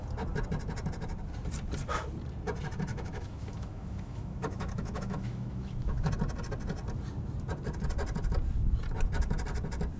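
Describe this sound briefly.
A coin scratching the coating off a paper scratch-off lottery ticket on a wooden table, in many quick short strokes that come in louder spells with brief pauses between them.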